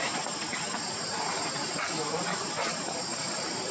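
Insects calling steadily with a thin, high, even tone. Two short sharp clicks stand out, one about two seconds in (the loudest) and another just before three seconds.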